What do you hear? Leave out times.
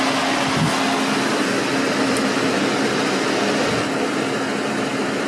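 Cooling fans of a running desktop PC.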